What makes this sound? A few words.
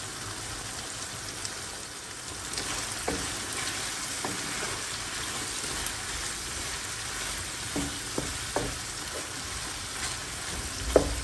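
frying pan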